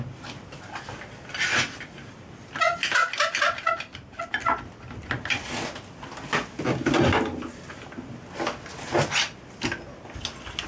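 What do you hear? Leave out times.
Metal workpieces and fittings being handled and set against a steel angle plate on a lathe cross-slide: scattered clinks, taps and knocks, some with a brief metallic ring.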